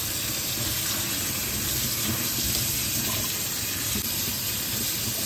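Kitchen tap running steadily onto sabudana (tapioca pearls) in a plastic colander in a stainless steel sink, with hands swishing the pearls to rinse them.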